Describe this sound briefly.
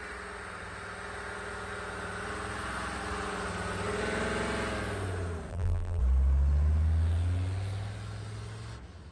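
Mercedes-Benz 290 GD's five-cylinder diesel engine driving past on a snowy road.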